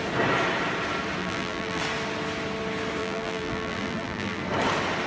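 Horizontal hydraulic baling press and its feed conveyor running with a steady hum, with three louder rustling, scraping swells as scrap paper is loaded onto the conveyor.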